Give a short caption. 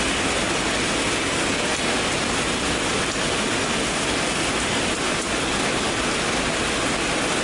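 Heavy rain falling, a steady rushing hiss with a low rumble underneath.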